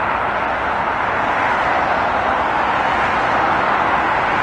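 Steady, loud roar of vehicle noise with no clear engine tone, holding level throughout.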